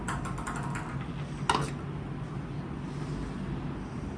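Small ball bouncing and rolling along a glass tabletop: a quick run of clicks just after the start, one sharp click a little before halfway, and another run of quickening clicks near the end.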